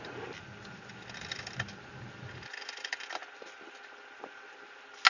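Screwdriver turning a screw that holds a case fan to a PC case's steel back panel: faint scattered clicks and scrapes, with one sharp click about four and a half seconds in.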